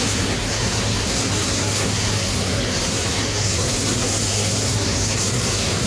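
Grass cutter (brush cutter) engine running steadily and noisy, an unchanging pitched drone with a constant hiss over it.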